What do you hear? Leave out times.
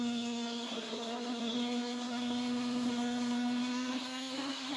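Handheld electric concrete poker (immersion) vibrator running with a steady high-pitched hum while compacting fresh concrete in a column form.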